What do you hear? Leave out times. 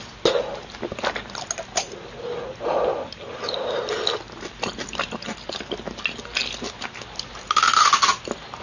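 Close-up mukbang eating sounds: a man chewing and biting food eaten by hand, with irregular wet smacks and crunches.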